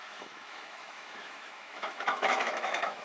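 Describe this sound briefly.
Road-construction site noise.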